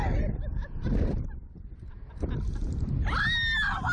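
Rush of air buffeting the microphone of a slingshot ride's onboard camera in flight. Near the end, a rider gives one long, high-pitched scream that rises and then falls.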